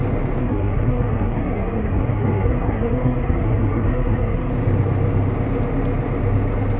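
Valtra tractor engine running steadily at working revs, heard from inside the cab, with the PTO driving the fertiliser spreader. Near the end, a short high beep sounds.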